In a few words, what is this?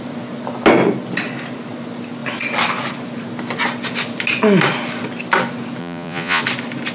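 dishes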